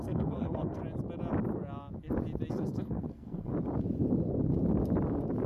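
Wind buffeting the microphone, with brief indistinct voice sounds, clearest about two seconds in.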